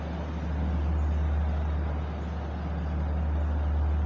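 Steady low hum over a constant background hiss, with faint strokes of a marker on a whiteboard about once a second.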